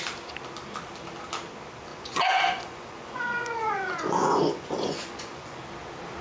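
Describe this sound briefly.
High-pitched calls from a pet squaring off against another.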